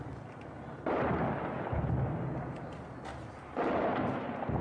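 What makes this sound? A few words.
explosion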